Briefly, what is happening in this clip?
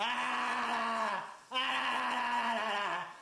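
A person's voice giving a string of loud monster screams for a puppet, five drawn-out calls with short breaths between, several sliding down in pitch as they end.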